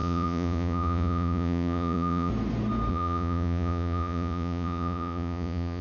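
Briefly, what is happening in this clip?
Wheel loader's diesel engine running under load as the machine drives and pushes loose stone.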